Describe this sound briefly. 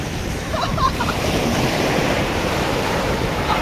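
Sea surf washing on the beach with wind rushing over the microphone, a steady hiss.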